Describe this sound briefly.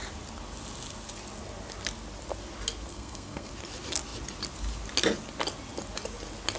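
Close-up chewing of a soft eclair filled with whipped cream, with sharp mouth smacks and clicks now and then.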